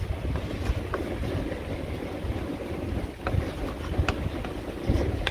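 Wooden spatula stirring pork belly stew in a large aluminium pot, knocking and scraping against the pot several times, over a steady low rumble.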